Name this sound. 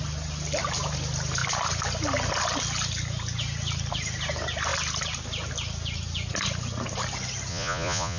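water splashing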